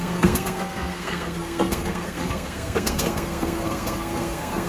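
Automated side-loader garbage truck running while its hydraulic lift arm tips a wheeled trash cart into the hopper and lowers it, with a steady hum and three sharp clunks about a second apart.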